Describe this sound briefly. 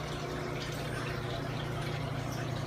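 Aquarium equipment running: a steady low hum with water trickling and bubbling, scattered with small drips and pops.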